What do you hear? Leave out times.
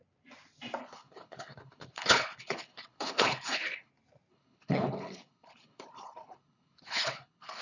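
Packaging being torn open and handled as hockey card blaster boxes and packs are opened: crinkling and tearing of pack wrappers and cardboard, plus cards being shuffled.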